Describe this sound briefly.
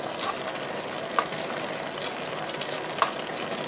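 Diced zucchini, carrot and onion simmering in oil and their own juice in an open kazan: a steady bubbling hiss with scattered sharp pops and clicks.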